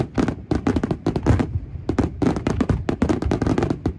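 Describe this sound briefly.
Aerial fireworks display.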